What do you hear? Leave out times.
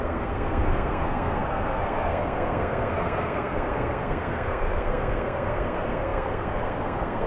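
Jet airliner engines running.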